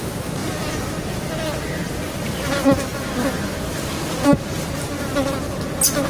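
Flies or other insects buzzing steadily. About two and a half seconds in and again about a second and a half later come two brief, sharp sounds, louder than the buzzing.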